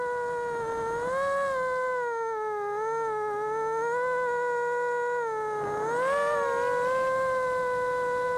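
FPV racing quadcopter's brushless motors and propellers whining steadily in flight, the pitch sagging and rising with the throttle, with a sharp dip and quick climb about five and a half seconds in.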